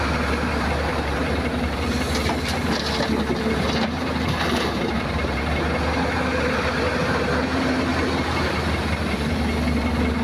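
Heavy diesel engines of an excavator and a dump truck running steadily at a constant pitch, with a few light clatters about one and a half to four and a half seconds in.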